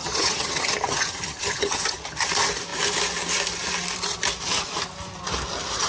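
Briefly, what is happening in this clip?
Dry corn husks crackling and rustling as they are pulled apart and unfolded by hand, with irregular sharp crinkles.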